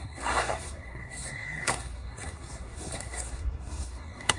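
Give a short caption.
Traxxas TRX-4M micro RC crawler creeping over rocks: a steady thin high whine from its motor and gears, with scrapes and a few sharp knocks of tyres and chassis against rock.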